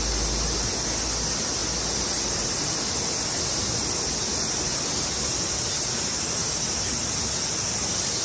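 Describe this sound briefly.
Steady, high-pitched chorus of summer insects droning without a break, over an even background hiss.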